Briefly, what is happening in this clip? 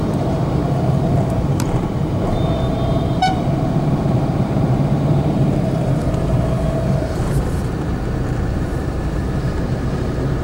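Traffic noise from inside a moving car: a steady hum of engine and tyres on the road.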